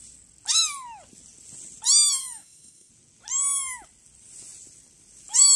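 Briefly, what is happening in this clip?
Young kitten mewing.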